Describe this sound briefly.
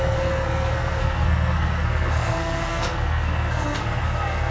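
A truck's engine idling steadily beside the car-hauler trailer.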